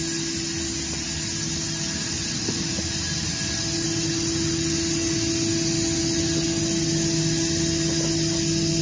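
Atlas Copco GA26VSD+ variable-speed, oil-injected rotary screw air compressor running: a steady hum with a constant whine over an even rush of air.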